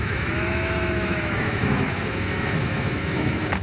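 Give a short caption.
Cordless drill spinning a wire wheel brush, scrubbing against a carpeted car floor mat.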